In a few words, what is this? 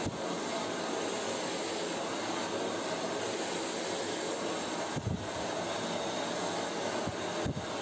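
hair dryer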